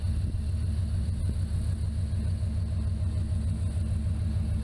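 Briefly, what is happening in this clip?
Steady low rumble of a vehicle driving along a dirt road, heard from on board, with no change in pace.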